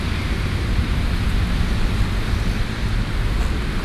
Zhongshan N. Rd., Zhongshan District - Walking on the road
Walking on the road, Traffic Sound, Aircraft traveling through, Binaural recordings, Zoom H4n + Soundman OKM II